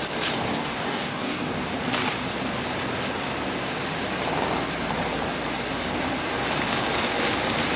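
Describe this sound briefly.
Wheels of a hard-shell rolling suitcase running over pavement, a steady rolling noise with occasional clicks, along with walking footsteps.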